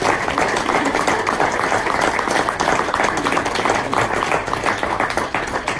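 A roomful of people clapping: a dense, steady round of applause that fades out near the end.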